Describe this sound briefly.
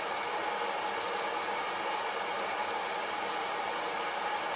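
Kaffelogic hot-air coffee roaster running mid-roast: its fan blowing hot air through the roasting chamber in a steady whoosh with a faint hum.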